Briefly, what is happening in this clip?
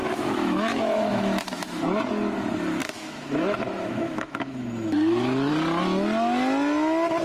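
Lamborghini Huracán LP610-4's naturally aspirated V10 through a Fi Exhaust valvetronic catback, revving and accelerating hard. The pitch climbs again and again and drops back as it goes up through the gears.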